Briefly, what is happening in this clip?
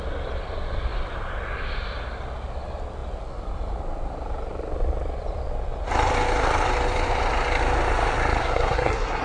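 Helicopter turbine engines and rotor running, with a strong low throb.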